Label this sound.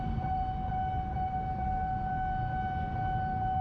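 crossing siren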